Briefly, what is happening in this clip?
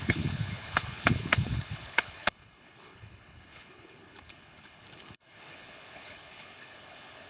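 Wooden sticks and bamboo poles being handled and knocked together, with scattered sharp knocks and rustling broken up by several sudden cuts.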